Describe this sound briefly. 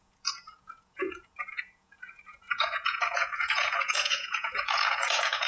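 Computer keyboard typing: a few scattered key clicks.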